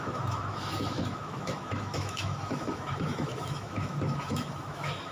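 Irregular light clicks and knocks of small things handled at a service counter, over a steady background hum.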